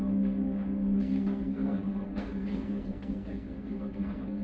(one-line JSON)
{"title": "Zellerau, Würzburg, Deutschland - Würzburg, Mainwiesen, Hafensommer Fesival, soundcheck", "date": "2013-07-24 21:30:00", "description": "In the audience area of the outdoor Hafensommer festival venue. The sound of the soundcheck of the Jon Hassel group. Technicians talking in the technic booth, some different instrument sounds and then the sound of Jon Hassel playing the trumpet, a coughing, distant audience movements.\nsoundmap d - social ambiences and topographic field recordings", "latitude": "49.80", "longitude": "9.92", "altitude": "167", "timezone": "Europe/Berlin"}